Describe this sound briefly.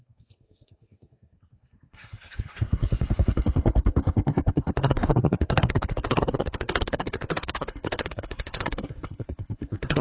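Royal Enfield 350's single-cylinder engine idling with an even beat.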